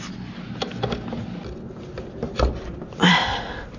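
Plastic-sheathed electrical cable being handled and pushed into a blue plastic electrical box on a wooden stud, with small clicks and rustles. A short louder burst comes about three seconds in.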